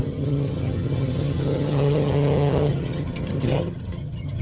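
Off-road race truck's engine at high revs as it speeds past on a dirt course. The pitch wavers, drops sharply about three seconds in, then climbs again near the end.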